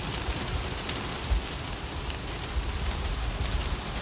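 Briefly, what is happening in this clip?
Steady rain falling, with occasional sharper drops ticking close by.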